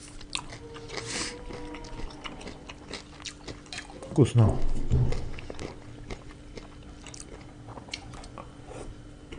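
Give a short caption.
Close-up chewing and crunching of beetroot and carrot slices eaten by hand, with many sharp mouth clicks.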